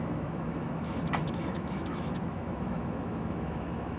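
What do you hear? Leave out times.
About five sharp clinks and knocks of hands and parts against the metal clutch and pulleys of a 150cc go kart's CVT belt drive as the drive belt is worked off, over a steady low hum.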